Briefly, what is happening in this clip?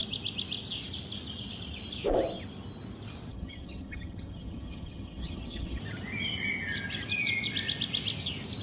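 Outdoor ambience of birds chirping over a steady high insect trill.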